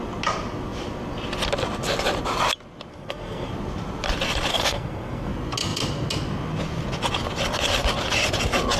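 Scraping and rubbing as hands work a wiring-harness lead down between the intake runners of a 2JZ engine, with handling noise close to the microphone. The noise comes in irregular scrapes and a few sharp clicks, and cuts out briefly about two and a half seconds in.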